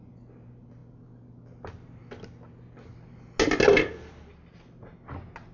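Hand work on a mower's rubber fuel line and plastic fuel tank: a few light clicks, then a loud rustling scrape lasting about half a second a little past halfway, and a couple more small clicks. A faint steady hum runs underneath.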